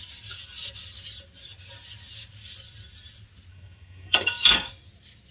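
Paper towel rubbing oil over a square frying pan: a soft, broken scrubbing sound. About four seconds in, a sharp double clack comes from the pan and gas stove as they are handled.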